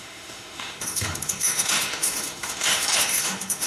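A newly fitted lever-handle door lock being worked by hand: a run of sharp metallic clicks and rattles from the latch, handle and lock hardware, starting about a second in.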